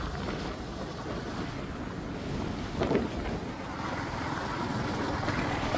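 Steady wind rush over the microphone, with the low rumble of a moving vehicle beneath it.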